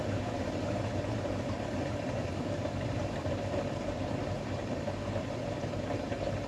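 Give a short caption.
Beko bPRO500 washing machine starting abruptly on its calibration cycle and running with a steady low hum and some water noise while the drum stays still.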